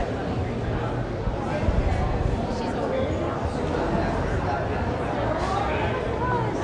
Ferry Building, San Francisco, CA - Inside the Ferry Building
A part of the San Francisco Ferry Building's soundscape. Captured by slowly walking from end to end of the building, focusing largely on voices, but encountering other unexpected sounds. Recorded with a Zoom Audio Recorder.